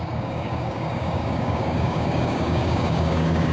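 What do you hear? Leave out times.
A motor vehicle on the road, its engine and tyre noise growing steadily louder as it approaches.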